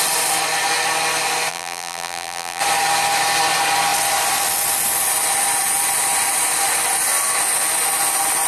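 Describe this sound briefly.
Electric belt grinder running, its sanding belt grinding a wooden knife handle pressed against it.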